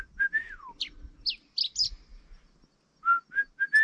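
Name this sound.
bird and whistling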